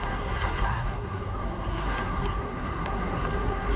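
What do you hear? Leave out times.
Steady low road and engine rumble inside a moving car, picked up by its dashcam.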